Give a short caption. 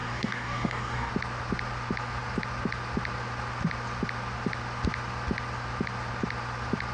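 Steady machine hum.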